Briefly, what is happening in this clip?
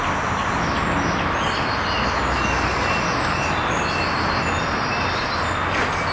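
Birds chirping over a steady low background hum.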